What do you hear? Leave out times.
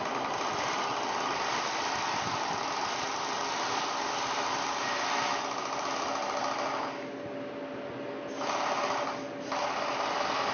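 Small electric motors driving the arm of a 3D-printed RC scale excavator, buzzing and whirring as the boom, arm and bucket move. The whirring stops and starts, with short pauses a few times.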